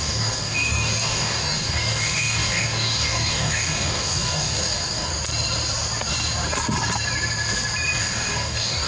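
A steady, high-pitched chorus of insects drones throughout, with a few faint short chirps over it and a single sharp knock about six and a half seconds in.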